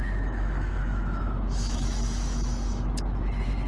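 Steady road and engine rumble inside a car's cabin at highway speed, with a woman taking slow deep breaths, one long breath out about two seconds in.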